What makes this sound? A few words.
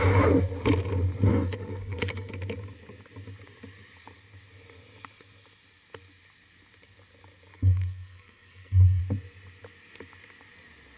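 bicycle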